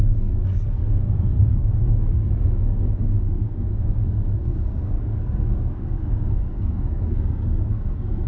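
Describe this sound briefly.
Audi Q7 with a V6 engine being driven: a steady low rumble of engine and road noise.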